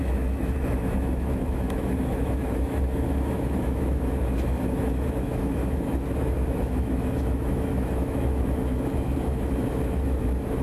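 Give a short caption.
Steady running noise of a passenger train at speed, heard from inside the carriage: an even low rumble with a faint steady hum over it and no distinct rail clicks.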